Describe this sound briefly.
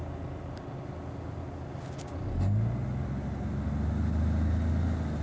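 Diesel Toyota LandCruiser engine revving in repeated bursts, the pitch rising each time, as the four-wheel drive pushes through a deep mud hole.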